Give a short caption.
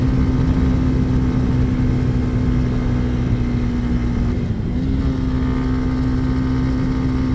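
Motorcycle engine running steadily at a cruise of about 95 km/h, heard through a helmet-mounted lavalier mic along with wind and road rumble.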